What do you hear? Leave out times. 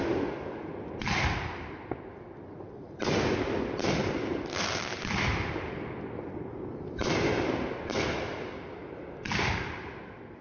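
Raccoon Fireworks 'Seal Team' 500 g cake firing.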